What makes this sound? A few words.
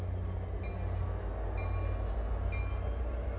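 diesel locomotive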